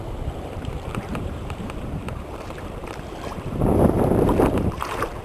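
Steady wind noise on the microphone over river water, with a louder stretch of splashing about three and a half seconds in as a trout is landed in a wooden-framed net.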